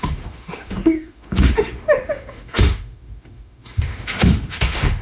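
Loud thumps and knocks from a kitten and a German Shepherd play-fighting on a wooden floor, with a few short vocal sounds between the knocks in the first half.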